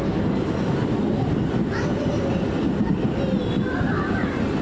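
R179 subway car running at speed, heard from inside the car: a steady rumble of wheels on rails.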